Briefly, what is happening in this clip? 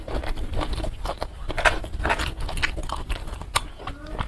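Close-miked chewing and crunching of a mouthful of rice with stir-fried prawns and vegetables, full of irregular wet mouth clicks and crackles.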